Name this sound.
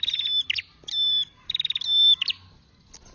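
prenjak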